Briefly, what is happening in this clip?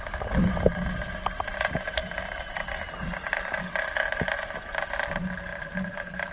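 Underwater sound picked up by a diver's camera: a steady hum of several held tones with scattered sharp clicks and soft low thumps.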